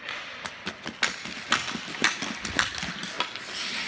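Sharp clacks of a hockey stick blade striking the puck and the ice during stickhandling, irregular at roughly two a second.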